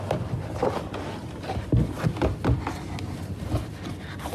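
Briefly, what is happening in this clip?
Sheets of patterned scrapbook paper being turned over and smoothed flat by hand: faint rustling and sliding with a few light taps.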